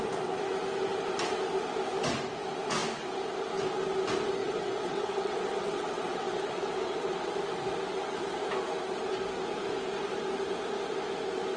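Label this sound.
skid steer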